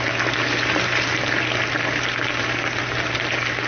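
Chicken pieces frying in a pan of hot oil: a steady crackling sizzle of bubbling oil, with a steady low hum underneath.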